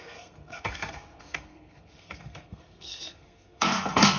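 Metal fork and skewer clicking and scraping against a stainless steel plate as grilled paneer tikka is pushed off the skewer: a string of light taps, then a louder clatter near the end.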